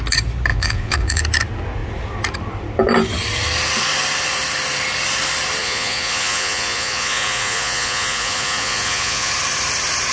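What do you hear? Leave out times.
A few sharp clicks as the flange nut and flap disc are fitted to an angle grinder.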